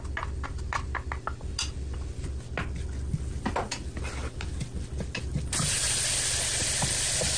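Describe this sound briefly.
Frying in a nonstick pan: scattered sharp pops and crackles from the hot oil.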